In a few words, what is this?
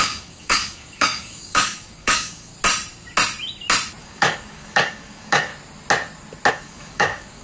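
tool strikes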